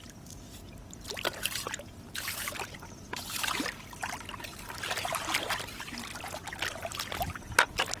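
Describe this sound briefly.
Shallow seawater splashing and trickling in irregular short bursts as hands reach in and lift sea snails out of the seagrass, with water dripping back from the hands.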